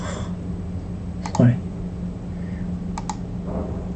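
Computer mouse button clicks: a few single sharp clicks spread out, with two in quick succession a little past three seconds in.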